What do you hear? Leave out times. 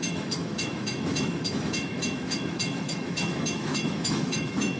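Empty freight gondola cars rolling past with a steady rumble of steel wheels on rail. Over it a WCH mechanical crossing bell rings in quick, even strokes.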